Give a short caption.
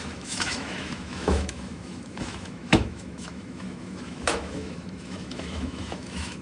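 Scattered knocks and clicks of objects being handled.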